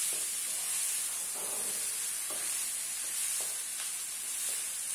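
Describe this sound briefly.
Cooked white hominy frying in hot dendê palm oil with onion and dried shrimp, sizzling steadily while a wooden spoon stirs it with frequent light knocks and scrapes against the pan.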